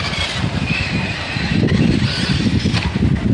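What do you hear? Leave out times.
Electric RC buggy's brushless motor whining, rising and falling with throttle as it drives around a dirt track. The whine fades in and out with distance. There are scattered low thumps.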